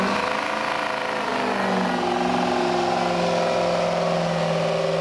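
Pickup truck engine running hard under load as it drags a weight-transfer sled in a truck pull. The pitch holds steady, dipping slightly about one and a half seconds in.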